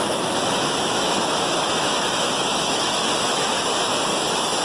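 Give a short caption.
Ocean surf breaking and washing up onto a sandy beach.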